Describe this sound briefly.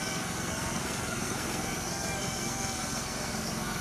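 Mitsubishi Canter's 4M50 turbodiesel engine idling steadily, a low rumble with a steady whine over it that wavers slightly in pitch.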